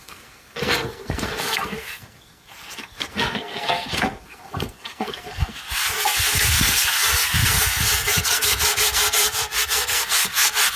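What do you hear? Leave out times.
Vinegar pouring and splashing into a plastic tub over a rusty cast-iron toilet cistern.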